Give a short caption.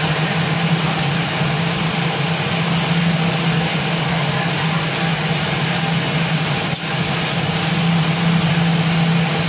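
Steady mechanical hum with a hiss over it, as of a kitchen fan or burner running, while a gravy simmers in a steel pan.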